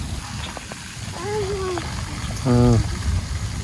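A small child's short wordless vocalization, wavering in pitch, about one and a half seconds in, then a brief low hum-like voice sound near three seconds, the loudest moment, over a steady low rumble of wind on the microphone.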